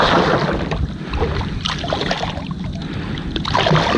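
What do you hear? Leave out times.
Water splashing and churning as a hooked smoothhound shark thrashes at the surface beside a fishing kayak, in irregular surges.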